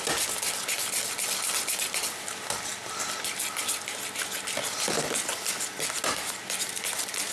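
A wire whisk stirring thick cheese dough in a stainless-steel bowl as beaten egg is poured in: soft squelching with a few light clicks of the whisk against the bowl.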